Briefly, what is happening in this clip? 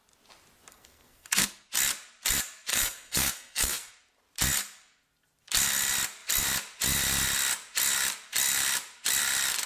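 A 3/8-inch ratchet turning the forcing screw of a harmonic balancer puller, drawing the balancer off an LS engine's crankshaft.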